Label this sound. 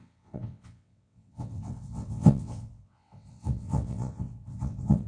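woodworking hand tool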